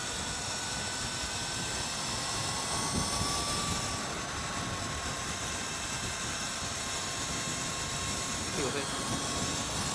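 Wind buffeting the microphone and tyre noise while a Sur-Ron electric motorbike rides at road speed, with a faint steady high whine from its electric motor running on a BAC4000 controller.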